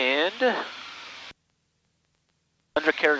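Speech over an aircraft headset intercom feed. A short burst of voice is cut off abruptly at about a second and a half, and after a silent gap a man starts speaking near the end; the engine is hardly heard behind it.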